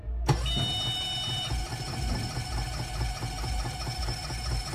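A small boat tender's engine being cranked by its electric starter: a steady whine with a fast, even churning rhythm, starting suddenly about half a second in, with a brief high beep just after it begins. The engine is not catching.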